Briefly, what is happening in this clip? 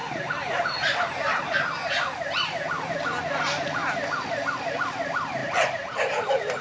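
Emergency vehicle sirens in a fast yelp, several overlapping, responding to a house fire.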